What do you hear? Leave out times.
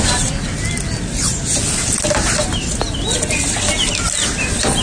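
Birds calling faintly in the background, with several sharp knocks scattered through.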